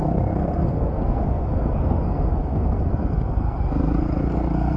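Honda CRF450 dirt bike's single-cylinder four-stroke engine running under way, its note changing with the throttle as it is ridden.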